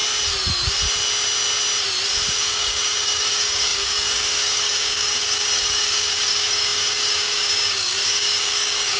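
Cordless drill running steadily on its low-speed setting, boring an oiled hole through the aluminium body of a Yamaha Banshee carburetor for an idle screw. Its whine dips briefly in pitch three times as the bit loads up.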